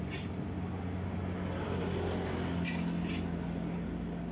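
Metal spatula scraping against a large wok of fried rice a few times, over a steady low mechanical hum.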